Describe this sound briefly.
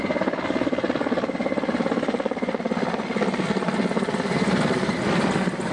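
Large firefighting helicopter with a water bucket slung beneath flying low overhead: loud rotor and turbine noise, its tone sliding down in pitch as it passes.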